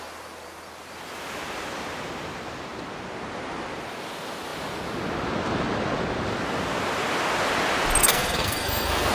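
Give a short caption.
Ocean surf washing in over rocks.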